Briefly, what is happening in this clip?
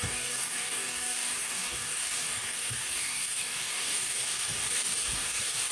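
Motor-driven Lego model steam engine running: a steady electric-motor whine with plastic gearing and linkage whirring, and a few short knocks in the later part. The builder says its long crankshaft buckles and does not run smoothly.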